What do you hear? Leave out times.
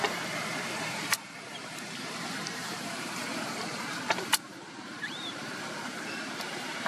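Steady road traffic noise from passing vehicles.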